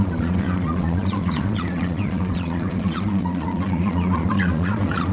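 A flock of 37-day-old Cobb 500 broiler chickens calling, with many short peeps and clucks that fall in pitch, over a steady low hum.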